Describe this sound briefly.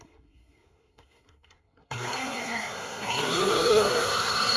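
Hoover WindTunnel upright vacuum cleaner switched on after a few faint clicks.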